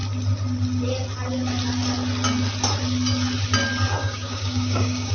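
Chopped tomatoes sizzling in hot oil in a metal kadhai, stirred with a metal slotted spatula that clinks and scrapes against the pan a few times between about two and four seconds in. The tomatoes are not yet cooked through.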